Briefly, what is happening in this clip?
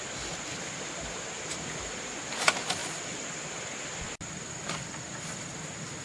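Steady high-pitched drone of insects, with a few light knocks and clacks of bamboo being handled.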